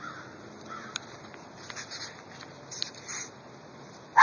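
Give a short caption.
A fox screaming.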